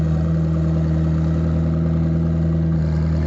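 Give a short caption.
McLaren P1 GTR's twin-turbo V8 idling.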